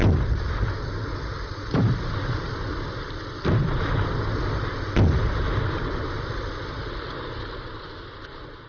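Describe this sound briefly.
Explosions.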